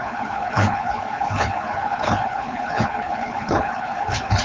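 Scissors snipping through denim fabric: single snips about a second apart, then several quick snips close together near the end, over a steady background hum.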